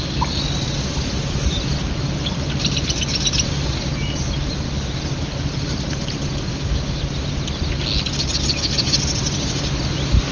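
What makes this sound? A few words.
marsh ambience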